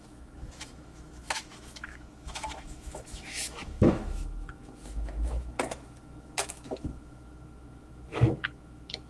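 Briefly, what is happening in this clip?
Scattered clicks, scrapes and taps of hands and a plastic pry pick working at the bottom cover of an ASUS UX301L laptop, trying to pry the stuck panel loose.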